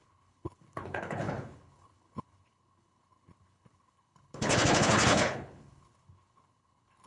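A glass-paned wooden sliding door rattling rapidly in its frame in two bursts of about a second each, the second louder, as a cat works at it.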